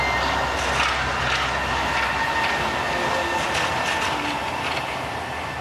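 Sydney Monorail train running along its elevated beam: a low rumble that fades away about halfway through as the train moves off, with a steady thin whine and a few faint clicks.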